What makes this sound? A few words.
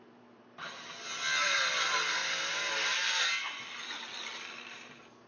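power tool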